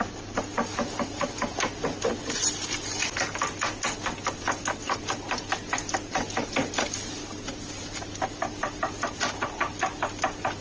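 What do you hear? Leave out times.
Silicone-coated balloon whisk beating crêpe batter in a glass bowl: rapid, uneven runs of light clicks and taps as the wires strike the bowl.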